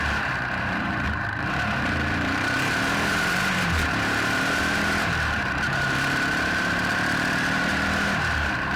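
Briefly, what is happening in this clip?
Yamaha XT225's single-cylinder four-stroke engine running at road speed, its pitch climbing and dropping in steps through gear changes, under loud wind rush on a camera mounted by the front wheel.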